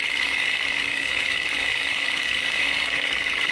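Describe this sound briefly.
Movie film projector running: a steady mechanical whirr and fast clatter that starts suddenly out of silence.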